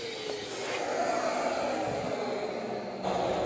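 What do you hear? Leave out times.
Shaper Origin handheld CNC router's spindle winding down after finishing a cut.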